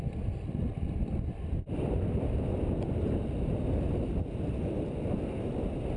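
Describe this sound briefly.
Wind rushing over the microphone and tyre noise from a road bike riding at about 19–20 mph: a loud, steady rush heaviest in the low end.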